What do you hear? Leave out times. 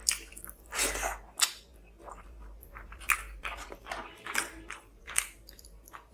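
Close-miked mouth sounds of a person eating fish curry and rice by hand: wet chewing with many quick, irregular clicks and smacks.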